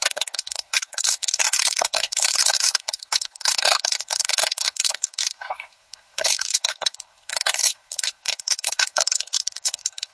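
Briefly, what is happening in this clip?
Computer keyboard typing: quick runs of key clicks with short pauses between them.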